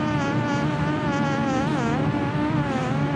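Mosquito whining: a thin, steady buzz that wavers slightly in pitch and dips briefly about one and a half seconds in.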